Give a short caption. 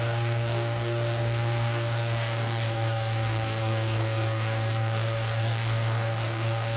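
RC model plane's motor and propeller running at a steady throttle, one steady drone whose pitch eases down slightly.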